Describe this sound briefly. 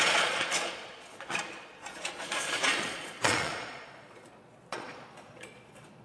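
Steel trolley floor jack being set and worked under the front of a van on a concrete floor: a loud rush of noise.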